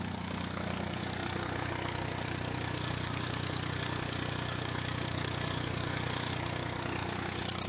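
Massey Ferguson 240 tractor's three-cylinder diesel engine running steadily at about 1300 rpm, driving a PTO-shaft generator under load.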